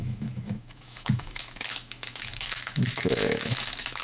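A foil Panini Mosaic trading-card pack being torn open and crinkled by hand, the crackling getting busier from about one and a half seconds in. A low murmuring voice is heard near the start and again near the end.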